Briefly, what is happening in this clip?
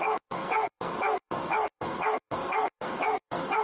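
A short, pitched animal yelp, cut and looped.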